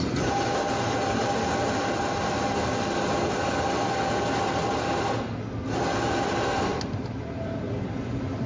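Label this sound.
coffee grinder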